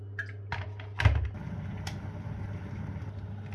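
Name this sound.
kettle filling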